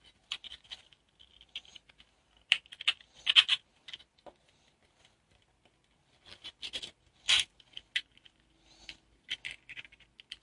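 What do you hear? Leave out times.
Leather strap pieces and small metal hardware being handled and fitted together by hand: irregular light scratching and rubbing with scattered clicks, a few of them sharper.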